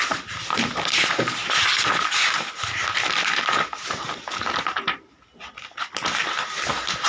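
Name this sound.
book pages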